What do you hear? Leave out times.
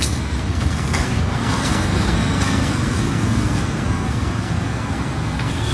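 Steady low rumble of road traffic, with a few sharp clicks and knocks scattered through it.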